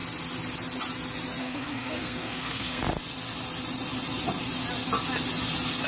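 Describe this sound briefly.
Steak and chicken sizzling on a hot teppanyaki flat-top griddle.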